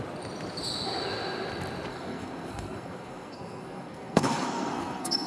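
A basketball being played on an indoor court during a drill: a hard ball thud at the start and another about four seconds in, with short high sneaker squeaks on the floor in between and near the end.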